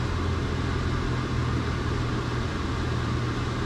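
Small portable electric fan running at full blast: a steady rush of air with a low hum underneath.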